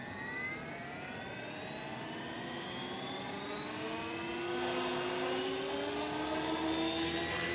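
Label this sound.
RC helicopter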